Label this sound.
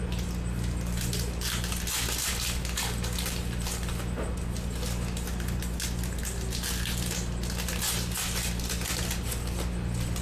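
pack wrapper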